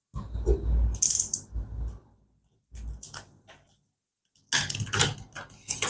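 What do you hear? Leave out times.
Clear plastic shrink-wrap being slit and torn off a cardboard phone box, crinkling and crackling in irregular bursts with short pauses.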